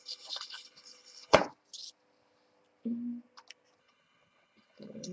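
Paper rustling and sliding on a work table, then one sharp knock about a second in, like a ruler or tool set down on the table. Brief low murmurs follow later.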